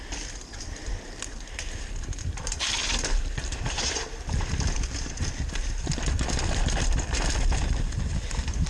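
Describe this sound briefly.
Downhill mountain bike ridden fast over brick paving, with a continuous low tyre rumble and frequent rattles and knocks from the bike.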